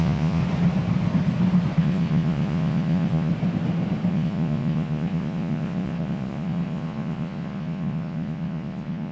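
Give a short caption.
Passenger train rolling past with a steady rumble that slowly fades as the last coaches move away.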